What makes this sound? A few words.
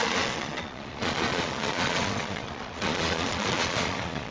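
train wheels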